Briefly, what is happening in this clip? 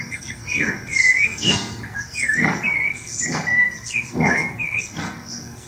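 Black songbirds (pássaros-pretos) calling.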